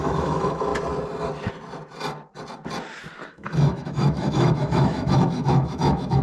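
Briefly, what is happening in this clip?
Hand wall-chasing tool scraping a groove into the top of a masonry block wall for a reinforcing rod, in rough rasping strokes. Two short pauses.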